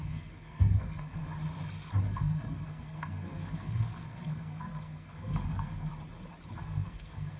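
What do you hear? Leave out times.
Choppy water slapping and surging against a small boat's hull, in an uneven low rumble, with a few sharp knocks.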